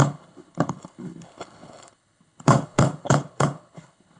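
A hammer striking a camera again and again in sharp knocks. Two blows, a pause of about a second and a half, then a quick run of strikes at about three a second.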